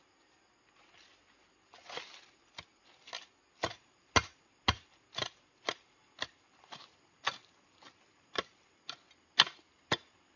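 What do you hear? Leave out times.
A blade chopping with sharp, short strokes.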